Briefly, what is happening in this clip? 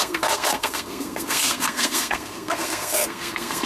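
Waxed canvas roll pouch being untied and unrolled by hand: the stiff canvas rustles and crackles in short, irregular scrapes, with the cord tie sliding free.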